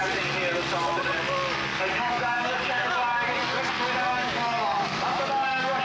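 Race-meeting sound from a grasstrack event: motorcycle engines running, mixed with indistinct voices, steady and loud. It cuts in after a brief gap at the very start.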